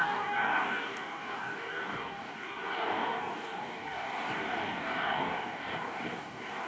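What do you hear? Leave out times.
Four-engine Airbus A340-600 with Rolls-Royce Trent 500 turbofans climbing out after takeoff.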